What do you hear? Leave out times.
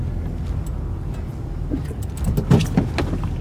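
Low steady rumble of a boat with scattered knocks and clicks of fishing tackle and gear on deck as a yellowfin tuna is reeled in alongside.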